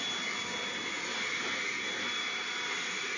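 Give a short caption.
Ryobi cordless blower running steadily at full speed, a rushing air noise with a high whine, blowing dust and debris out of a car's engine bay.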